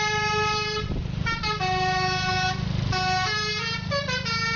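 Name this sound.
bus horn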